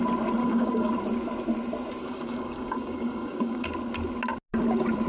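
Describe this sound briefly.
Underwater ambience of scuba diving: regulator breathing and rushing exhaust bubbles, with a steady hum underneath.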